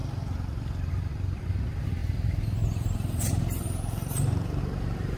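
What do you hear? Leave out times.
Steady low rumble.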